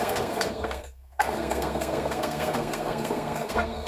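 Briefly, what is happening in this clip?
Singer 7466 computerized household sewing machine stitching fabric.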